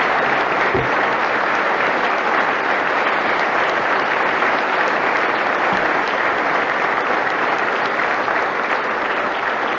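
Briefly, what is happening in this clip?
Long, steady applause from a large assembly of members of parliament clapping together: a standing ovation at the close of a speech.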